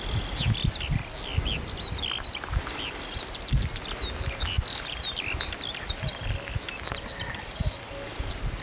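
Several songbirds singing at once, a dense run of quick chirps and short whistled, up-and-down notes overlapping throughout, over scattered low bumps of rumble.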